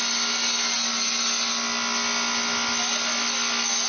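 Bench grinder running with a steady motor hum while a lathe toolbit is ground by hand on its wheel, giving a steady grinding hiss that brightens now and then as the bit is pressed to the wheel.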